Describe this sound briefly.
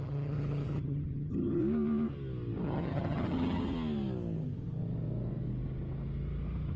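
Motorcycle engine running under way.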